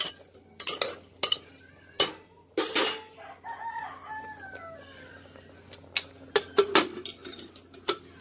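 Steel ladle knocking and scraping against the inside of an aluminium pressure cooker as curry is stirred, in sharp irregular clanks, with more clanks near the end as the lid goes on. Partway through, a rooster crows in the background, one long falling call.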